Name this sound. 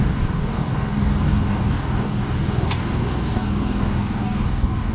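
motor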